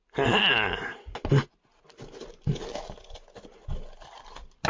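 A paring knife cutting into a green bell pepper, the crisp flesh crunching and crackling. There is a loud crunch as the blade goes in about half a second in, softer crackling as it cuts around the top, and a sharp snap near the end.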